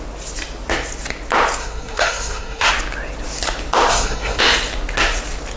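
A deck of oracle cards being shuffled by hand, with a run of about seven sharp card slaps, roughly one every half second, starting about a second in.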